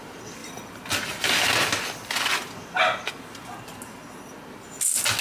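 Rolled oats tipped from a measuring spoon into a stainless steel mixing bowl of butter and brown sugar, the loudest sound, a dense burst about five seconds in. Earlier, a few short, fainter sounds.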